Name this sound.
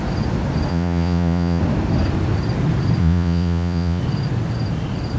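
cricket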